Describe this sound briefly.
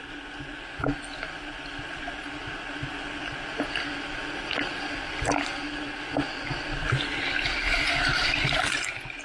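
Sea water sloshing and splashing around a camera in a waterproof case.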